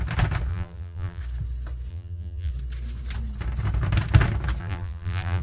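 Gloved hands rubbing seasoning into raw ribeye steaks and shifting them in an aluminum sheet pan: irregular soft rustling and small clicks, with one sharper click a little before the end, over a steady low hum.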